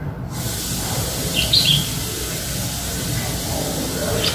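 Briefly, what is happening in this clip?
Red-whiskered bulbul calling.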